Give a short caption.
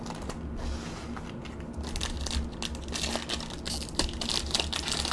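Plastic foil wrapper of a Panini Prizm basketball card pack crinkling as it is torn open by hand.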